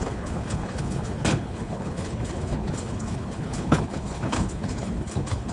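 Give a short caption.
A miniature steam railway train running along its track, heard from a riding car behind the locomotive: a steady rumble of wheels on rail, broken by frequent sharp clicks and knocks as the wheels pass over rail joints.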